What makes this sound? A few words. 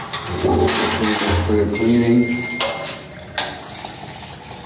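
paint can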